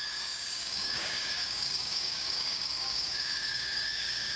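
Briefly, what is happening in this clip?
CNC plasma torch cutting slots in 4-inch square steel tube.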